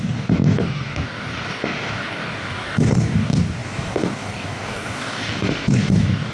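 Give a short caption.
Fireworks display: aerial shells bursting in irregular bangs, often several in quick succession, over a steady background noise.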